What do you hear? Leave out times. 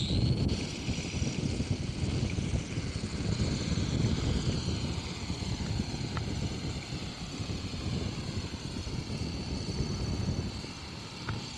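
Scratch-built electric RC helicopter, driven by two 540 motors run flat out.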